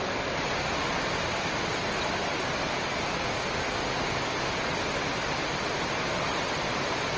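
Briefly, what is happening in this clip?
A steady, even rushing hiss that does not change, with no shuttle hits, footsteps or voices standing out above it.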